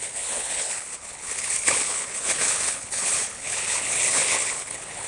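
Plastic bag rustling and crinkling as it is handled, with a few short sharp clicks.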